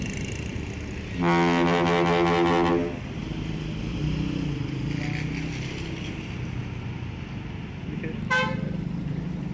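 Intercity bus's ship-style air horn ("klakson kapal") giving one long, steady, deep blast of about a second and a half, starting about one and a half seconds in, over the running of the bus's engine and road traffic.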